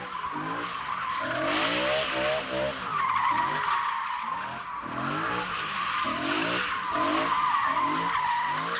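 BMW E92 M3's V8 revving up and down repeatedly while its rear tyres squeal continuously as it spins doughnuts, the tyres smoking on the asphalt. The squeal wavers in pitch and the engine note rises and falls every second or so.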